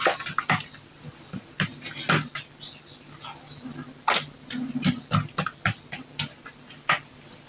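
Hands patting, stretching and folding oiled mlawi dough on a countertop: scattered soft taps and slaps, the loudest about two and four seconds in.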